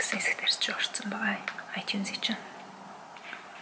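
A woman speaking softly, close to a whisper, through the first half, then a couple of faint clicks.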